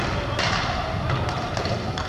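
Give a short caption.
Live inline hockey game sound in an echoing sports hall: repeated sharp clacks of sticks and puck on the wooden floor, mixed with indistinct shouts from players and onlookers.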